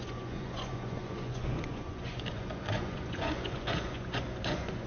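Utility knife blade scratching and scoring through scooter grip tape in short, irregular strokes, starting about three seconds in.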